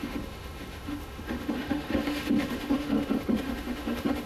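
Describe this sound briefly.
A cloth scrubbing grease off a wooden kitchen cabinet.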